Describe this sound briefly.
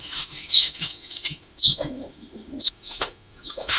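A hand smearing and smoothing wet clay plaster over the side of an earthen chulha.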